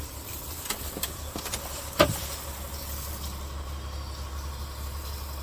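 Scania S tractor unit's diesel engine idling steadily, heard from inside the cab as a low hum. A few light clicks come about half a second in, then a single sharp knock a little over one and a half seconds in.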